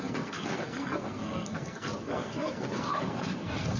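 Pigs shifting about inside a metal livestock truck: a continuous, dense rattling and clattering of hooves on the metal deck and of the barred gates.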